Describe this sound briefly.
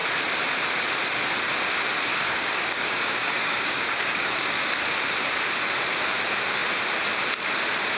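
Waterfall and rapids rushing steadily, high muddy water pouring over broad rock ledges.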